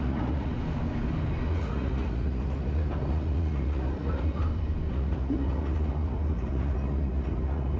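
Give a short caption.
Moving BNSF freight train, heard from aboard a car as a steady low rumble.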